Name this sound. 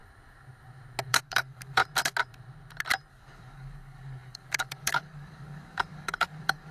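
camera mount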